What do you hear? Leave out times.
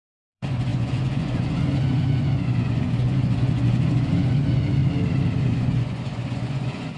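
Supercharged V8 of a green muscle car idling loud and steady.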